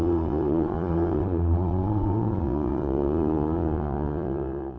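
Maserati GranTurismo V8 engine running, its note rising slowly with a brief dip about one and a half seconds in, then cutting off abruptly at the end.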